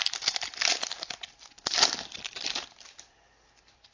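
A 2011 Topps Prime football card pack wrapper crinkling and tearing as it is opened, full of sharp crackles; the crinkling stops about three seconds in.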